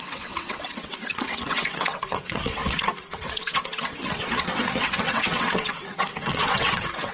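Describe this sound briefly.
A wooden spoon stirring and beating a thin peanut-butter-and-soup paste in a metal basin: the liquid sloshes and the spoon knocks and scrapes against the basin.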